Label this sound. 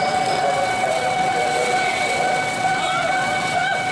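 crossing alarm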